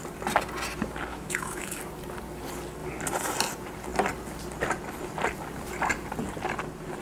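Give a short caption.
Close-miked eating sounds of rice and Spam: chewing with many small wet clicks and smacks. A wooden spoon scrapes and taps a wooden bowl now and then, over a faint steady hum.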